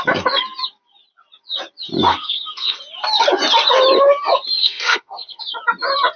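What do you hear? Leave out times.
Caged game-fowl roosters clucking on and off, mixed with quick irregular taps of beaks pecking at plastic feed cups.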